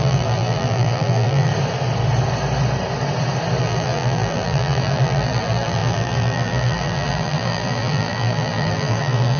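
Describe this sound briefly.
Handheld cartridge gas torch burning with a steady rushing hiss as it heats a copper joint to braze a filter drier into a refrigerator's condenser line.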